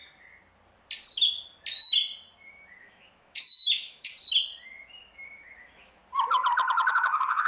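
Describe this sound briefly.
White-rumped shama singing.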